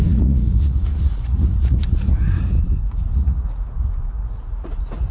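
Wind buffeting the microphone: a heavy low rumble, strongest in the first half, with a few faint clicks.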